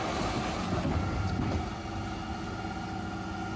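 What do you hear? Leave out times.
A Dennis Elite 6 refuse truck's engine runs steadily while its rear bin lifters cycle. Several loud crashes and clatters are heard.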